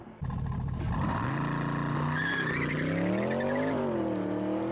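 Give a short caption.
C8 Corvette's 6.2-litre V8 through an ArmyTrix aftermarket exhaust, driven hard.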